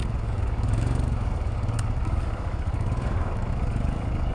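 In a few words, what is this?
motorcycle engine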